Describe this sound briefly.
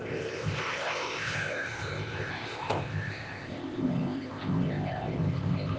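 Street ambience of road traffic and scattered voices.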